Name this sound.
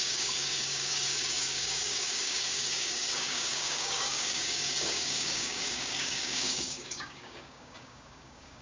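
water tap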